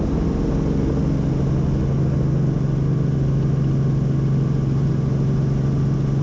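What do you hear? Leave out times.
Tour helicopter in flight.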